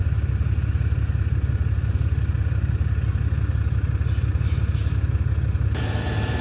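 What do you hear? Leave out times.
John Deere tractor engine running steadily, driving a Loftness grain bag extractor that augers grain out of a silo bag up into a semi trailer.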